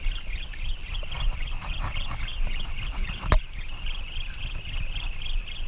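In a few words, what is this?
boat on water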